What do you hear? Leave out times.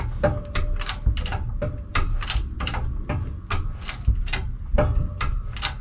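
Hydraulic bottle-jack shop press being pumped by hand.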